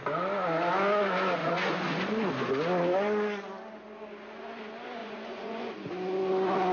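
Renault 5 Turbo rally car's turbocharged four-cylinder engine driven hard, its pitch climbing and dropping again and again with throttle and gear changes. The engine fades in the middle and grows loud again near the end.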